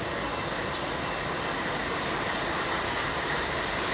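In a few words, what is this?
train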